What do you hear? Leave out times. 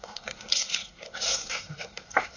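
A man chewing a mouthful of shredded raw leafy greens, with irregular wet crunches.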